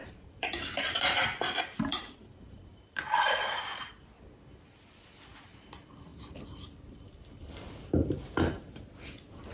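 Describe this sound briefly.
A kitchen knife cutting through a soft baked loaf, clicking and scraping against a ceramic plate.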